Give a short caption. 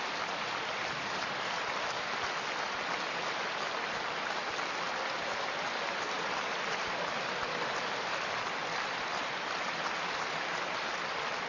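Large concert audience applauding, a steady, unbroken ovation.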